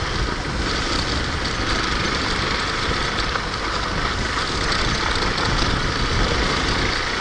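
Hero Xpulse 200 4V motorcycle being ridden: steady running noise from its single-cylinder 200 cc engine mixed with wind, with no sharp events.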